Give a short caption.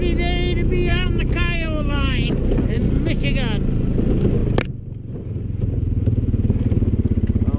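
Quad (ATV) engine running steadily while riding.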